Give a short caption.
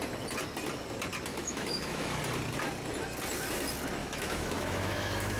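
Street traffic.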